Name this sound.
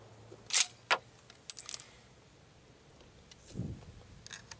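gunshot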